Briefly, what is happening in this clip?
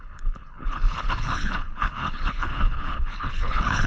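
Saltwater spinning reel being cranked to bring in a hooked fish, in stretches with short pauses, over a low rumble of wind on the microphone.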